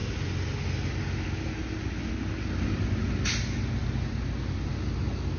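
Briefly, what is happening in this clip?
City street traffic: a steady rumble of passing vehicles.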